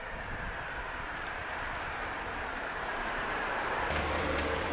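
Steady engine and road noise of a passing vehicle, slowly growing louder over about five seconds. Near the end it gives way to a low, steady hum.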